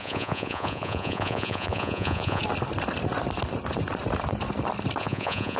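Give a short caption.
Footsteps crunching on a snowy gravel track at a steady walking rhythm, over a faint hiss.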